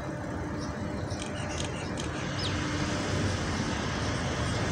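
Steady low rumble of city traffic, with a few faint, short high chirps, one of them a quick sweep in pitch, from about one and a half to two and a half seconds in, likely small birds.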